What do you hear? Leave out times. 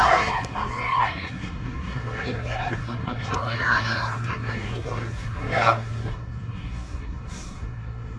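Players and spectators calling out across a softball field, over a steady low hum.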